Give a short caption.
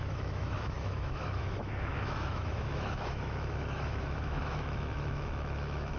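Steady ride noise from a Honda Beat 125 cc scooter on the move: its engine running at a constant pace under a low rumble of wind and road noise. Other motorbikes pass now and then.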